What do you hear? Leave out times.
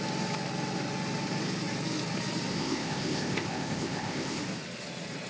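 Argo six-wheeled amphibious ATV's engine running steadily as it drives along a rough lane.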